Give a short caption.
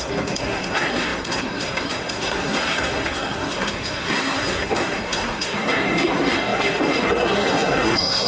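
EMD GP38-3 diesel locomotive sounding its multi-note horn for a grade crossing in blasts: a brief break, a short blast.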